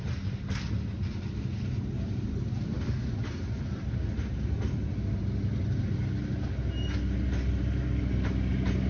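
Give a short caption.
Stainless-steel passenger coaches rolling past with a steady rumble, their wheels clicking again and again over the rail joints.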